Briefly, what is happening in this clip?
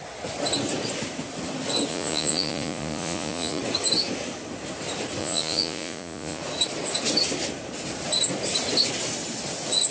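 ICE high-speed train passing at speed, a loud rush of wheels on rails with short high-pitched squeaks.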